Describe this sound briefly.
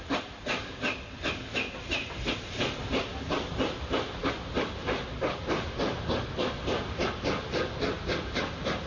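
LNER A4 Pacific steam locomotive No. 4464 Bittern, a three-cylinder engine, pulling away with its train.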